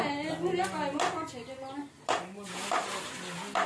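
A meat cleaver chopping meat on a wooden chopping block: four sharp strikes at uneven intervals, the first about a second in and the rest in the second half.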